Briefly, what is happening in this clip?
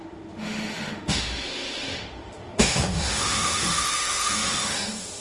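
Syil X7 CNC mill's automatic tool change: the axes and tool carousel run with a low rumble.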